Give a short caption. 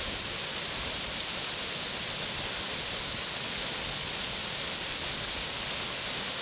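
Whitewater rapids rushing steadily: the continuous hiss of churning river water around a surfing wave.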